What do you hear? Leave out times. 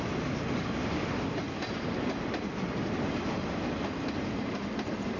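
Boxcars of a freight train rolling past close by: a steady rumble and clatter of steel wheels on the rails.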